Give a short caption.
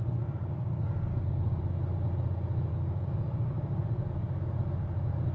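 A steady low rumble with a faint hum over it.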